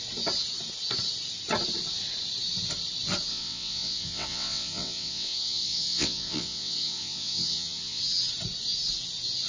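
Squid being cleaned by hand on a wooden cutting board, with a kitchen knife alongside: scattered light knocks and taps from handling the squid and the knife on the board. A steady high-pitched hiss runs underneath.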